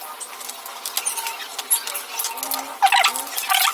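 Small sharp clicks and light plastic-and-metal handling noise from laptop parts being worked loose by hand during disassembly, with two louder, brief scraping rustles near the end.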